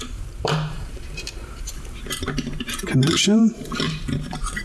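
Light clicks and rattles of stranded hookup wire and plastic wire spools being handled on a workbench while lengths of wire are pulled off and measured.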